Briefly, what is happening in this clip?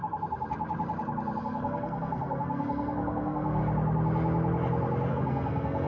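Police car siren heard from inside the cruiser's cabin, a steady fast-warbling tone, over the car's engine revving up and easing off through the gears under hard driving.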